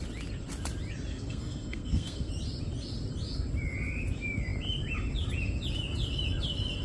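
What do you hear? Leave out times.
Wild songbirds calling.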